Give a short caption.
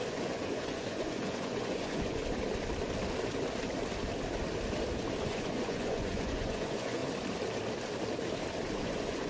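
Stream water rushing and splashing over boulders in a small cascade, a steady unbroken rush.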